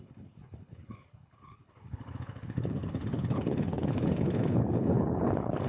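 Road vehicle on the move: faint, quiet knocks, then about two seconds in a loud, dense, steady rush of engine and wind noise comes up and holds.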